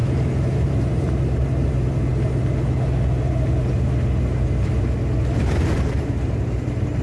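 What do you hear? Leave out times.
Scania truck's diesel engine droning steadily, heard from inside the cab while driving.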